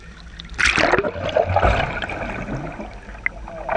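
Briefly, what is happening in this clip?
Seawater splashing and gurgling around an action camera as it dips in and out of the waves beside a boat hull, over a steady low rumble.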